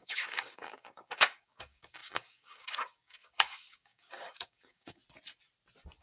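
Paper pages of a picture book being flipped and handled: a run of short rustles and crackles with a few sharper snaps.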